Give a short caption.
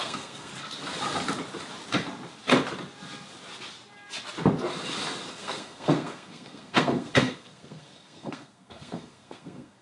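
Insulated fabric of a Clam Jason Mitchell Elite hub-style pop-up ice shelter rustling and flapping as it is pulled up and spread, with irregular knocks and clicks as its roof poles are raised and lock into place.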